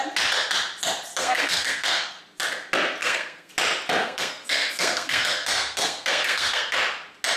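Metal tap shoes striking a portable tap board in quick clusters of sharp taps with short pauses between: a tap combination of double pickups followed by step, knock, hop and turn.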